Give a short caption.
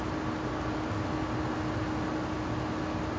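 Steady background noise: an even hiss with a constant low hum running under it, without change and with no distinct animal calls.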